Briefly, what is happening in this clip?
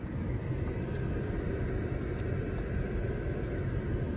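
Car driving on a dirt track, heard from inside the cabin: a steady low rumble of engine and tyres, with a few scattered clicks.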